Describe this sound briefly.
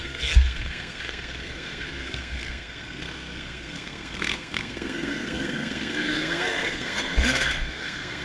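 Suzuki RM250 two-stroke single-cylinder motocross engine running hard under race load, its pitch rising and falling as the throttle opens and closes. Wind rushes over the on-bike microphone, with a few dull low thumps from the bike hitting the track.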